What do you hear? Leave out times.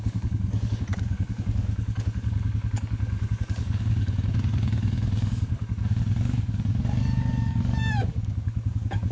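Dirt bike engine running steadily with a low, even pulse.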